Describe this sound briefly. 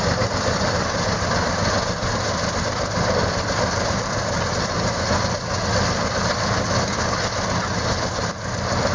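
Rail-mounted bucket-chain excavator running: its chain of steel buckets rattles and clanks continuously around the ladder over a steady engine hum.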